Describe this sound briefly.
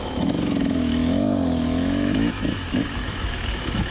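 Dirt bike engine running under load while being ridden, its revs rising and falling over and over with the throttle.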